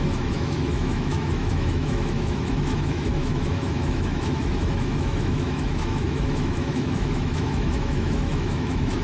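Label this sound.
background noise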